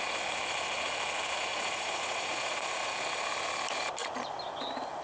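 Video camera's lens zoom motor whirring steadily for about four seconds as the lens zooms out, starting with a click and cutting off suddenly with another click, over a faint outdoor hiss.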